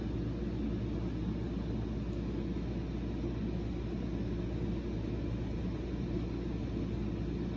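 Steady low background hum and rumble, with no distinct events.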